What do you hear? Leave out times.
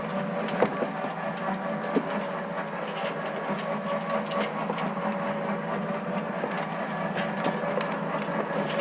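Homemade trommel soil sifter running: its direct-drive 12-volt DC motor turns the drum with a steady hum of several tones, while soil and small stones tumble inside with frequent light clicks and rattles.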